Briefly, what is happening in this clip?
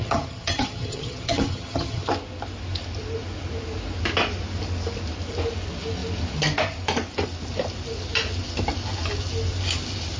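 Diced chicken sizzling in oyster sauce in a frying pan while a utensil stirs it, with irregular clicks and scrapes against the pan.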